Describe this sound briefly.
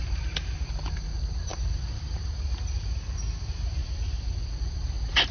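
Steady insect chorus of two unbroken high-pitched buzzing tones over a low rumble.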